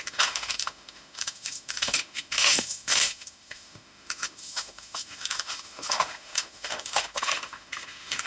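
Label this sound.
paper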